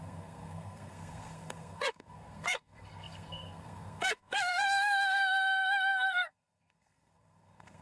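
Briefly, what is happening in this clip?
Coyote vocals blown on a mouth diaphragm call to draw coyotes in: two short yelps a moment apart, a sharp third.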